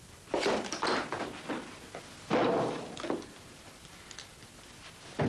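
A door slamming shut about two and a half seconds in, the loudest sound here, with shorter knocks and thuds before it and a single thud near the end.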